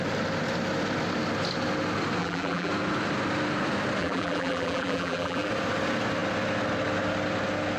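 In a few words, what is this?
tractor engine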